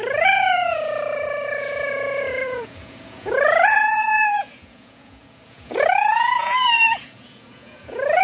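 A child's voice making high-pitched wailing calls to scare people, four in all. Each call swoops up at the start. The first is held for about two and a half seconds, and the last is short.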